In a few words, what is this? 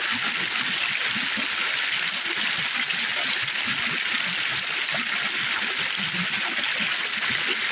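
stream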